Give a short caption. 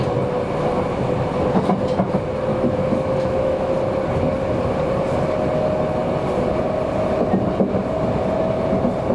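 Kintetsu commuter train running, heard from inside the carriage.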